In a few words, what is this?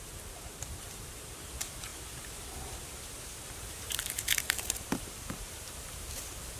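knife cutting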